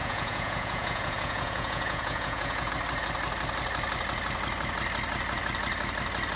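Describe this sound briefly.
Caterpillar 3176 inline-six diesel engine running steadily at idle on a test stand.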